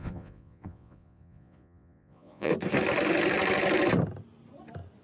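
Jigsaw cutting through SmartSide engineered-wood siding in one burst of about a second and a half, starting about halfway in, with a fast, even buzzing rattle. It is finishing a plunge cut into the corner. A few light handling clicks come before it.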